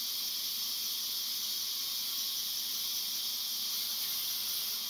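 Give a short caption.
Large vertical band saw running and cutting through a log, a steady high-pitched hiss that does not change.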